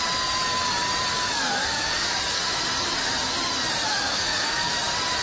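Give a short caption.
FPV quadcopter's electric motors and propellers whining loudly at a steady pitch, heard from on board.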